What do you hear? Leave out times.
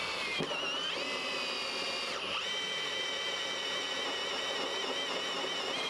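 Cordless Ridgid drill with a hole saw cutting through a bus's metal roof. After a few light knocks.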